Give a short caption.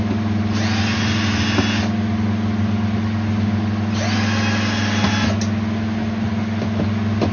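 Cordless drill-driver backing out the screws of an LED TV's back cover.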